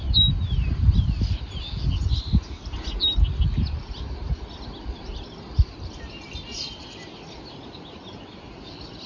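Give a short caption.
Small birds chirping and singing over a faint steady hiss.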